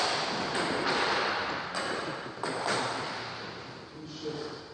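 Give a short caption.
Table tennis rally: a celluloid ball clicking off rubber-faced bats and the tabletop in quick, irregular strikes, each hit echoing in a large hall.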